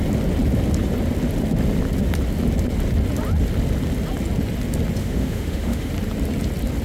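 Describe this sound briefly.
Steady rain falling.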